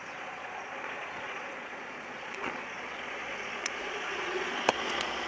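Steady street background hum of distant traffic, with a few sharp clicks, the loudest about four and a half seconds in.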